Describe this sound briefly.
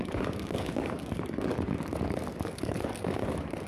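Fireworks going off in quick succession: a dense, continuous stream of bangs, pops and crackling from aerial shells bursting in the sky.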